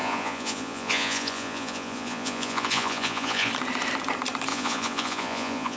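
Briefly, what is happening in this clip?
Scattered soft taps, small clicks and paper rustling as a glued, folded cardstock card is handled and lifted off a cutting mat.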